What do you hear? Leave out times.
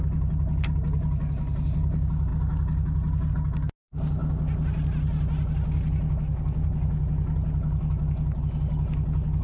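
Charter boat's engine running steadily, a loud low drone.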